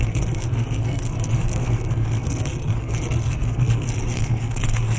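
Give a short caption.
Steady car driving noise, a low engine and road drone, picked up by a dash cam.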